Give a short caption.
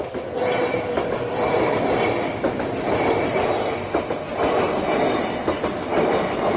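A Kintetsu Minami-Osaka Line train runs past over a level crossing.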